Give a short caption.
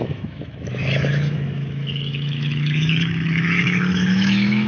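Chevrolet 327 Turbo-Fire small-block V8 running.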